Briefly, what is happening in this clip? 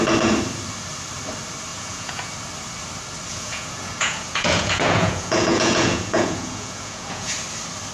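Dishes knocking and scraping as they are handled, in three groups of short clatters.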